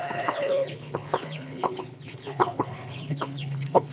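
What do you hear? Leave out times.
A hen and a rooster clucking in short, scattered clucks.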